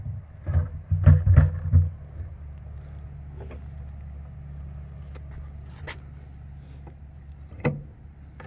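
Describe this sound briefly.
Handling noise: scattered knocks and clicks as a hand works around a plastic bucket waterer.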